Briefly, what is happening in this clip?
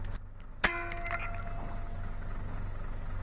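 A truck's diesel engine idling steadily, heard from inside the cab.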